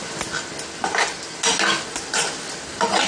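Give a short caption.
A steel spoon scraping and clinking against a frying pan as spiced potato cubes are stirred.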